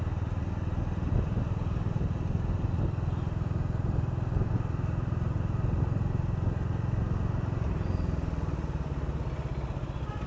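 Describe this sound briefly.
Royal Enfield Hunter 350's single-cylinder engine running steadily under way, with wind and road rush over it.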